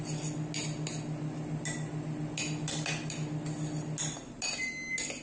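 A glass bowl clinking and scraping as moistened flaked corn flour is pushed out of it into another bowl. Under it a microwave oven hums steadily, stops about four seconds in, and a beep follows, signalling the cooking time is up.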